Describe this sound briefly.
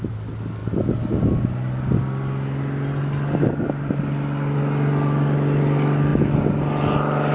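A Piper PA-32R-300 Cherokee Lance's six-cylinder Lycoming engine and propeller at full take-off power.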